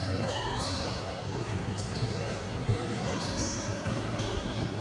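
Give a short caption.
Live basketball play: sneakers squeak on the court in many short, high-pitched chirps, and the ball bounces, over a steady din of crowd and hall noise.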